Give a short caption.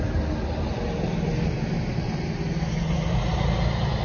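Road traffic.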